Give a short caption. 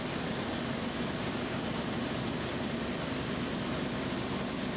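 Light single-engine propeller aircraft in flight, heard from inside the cockpit: a steady engine and propeller drone under loud rushing airflow.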